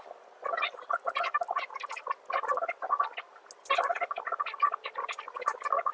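A cat eating, a fast run of crunchy chewing clicks in two spells with a short pause near the middle.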